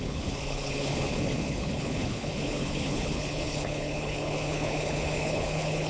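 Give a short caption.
Kawasaki Ninja 636's inline-four engine idling.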